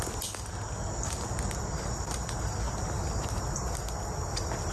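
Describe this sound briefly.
Footsteps through dry leaf litter and twigs, with sharp snaps of sticks now and then, over a steady chorus of insects.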